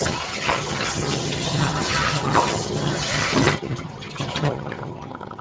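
Kitchen tap water running onto the nonstick bowl of a Tefal ActiFry as it is rinsed in a stainless-steel sink. The water cuts off about three and a half seconds in, leaving fainter handling and dripping sounds.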